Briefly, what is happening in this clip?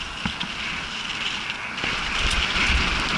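Mountain bike descending a dirt downhill trail: tyres rolling over dirt and stones and the bike's frame and chain rattling over bumps, with wind noise on the microphone. Several sharp knocks from hits on the trail.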